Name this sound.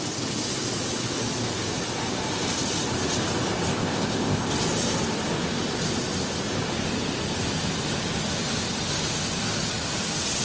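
train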